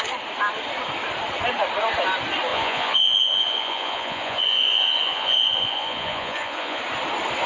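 Voices of a small crowd talking over one another amid steady background noise. A high, steady whine sounds twice in the middle, each time for about a second.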